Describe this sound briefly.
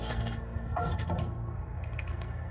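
Hard objects being handled, clinking and knocking a few times.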